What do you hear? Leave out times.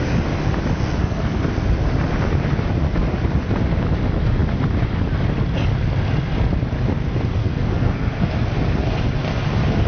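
Underbone motorcycle engines running at speed under a steady rush of wind over the microphone.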